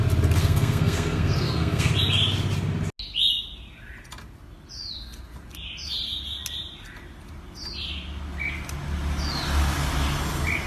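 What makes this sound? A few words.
songbird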